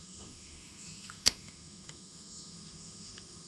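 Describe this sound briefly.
Steady outdoor ambience of chirring insects with a few faint bird calls.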